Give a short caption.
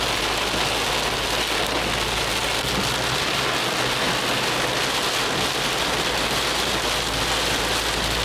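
Intense rain pelting steadily on the car's roof and windshield, heard from inside the moving car.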